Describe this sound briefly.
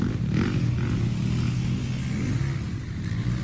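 Dirt bike and ATV engines running and revving.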